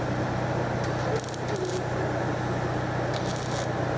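MIG welding on steel van bodywork: the arc crackles and sizzles steadily over a low electrical hum, with brief sharper bursts of spatter a few times.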